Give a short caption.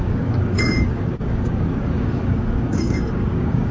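Small glass bowl clinking as handfuls of plastic LEDs are dropped into it and the bowls are handled: a few separate sharp clinks.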